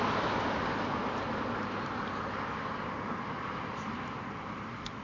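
Engine noise from a passing vehicle: a steady rumble with a low hum, fading gradually.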